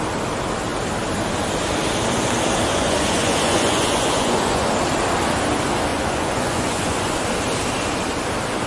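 Steady rushing noise of city road traffic around a car stopped at an intersection, picked up by a camera mounted on the car's roof, swelling slightly about three and a half seconds in.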